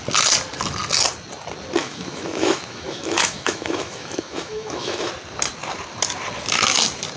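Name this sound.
eating crisps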